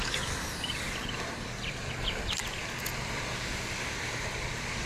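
Outdoor background noise: a steady low rumble, with a few short high chirps in the first second and a single sharp click about two and a half seconds in.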